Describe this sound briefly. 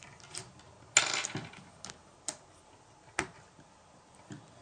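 Plastic K'nex rods and connectors clicking and snapping together as they are handled and fitted.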